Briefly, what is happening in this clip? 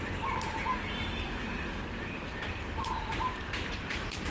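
Small scissors snipping bonsai ficus leaves, giving scattered sharp clicks.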